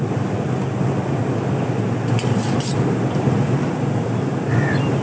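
Metal ladle scraping and clinking against a large steel cooking pot and a steel plate as curry is dished out, with a short cluster of clinks about two and a half seconds in, over a steady outdoor hiss.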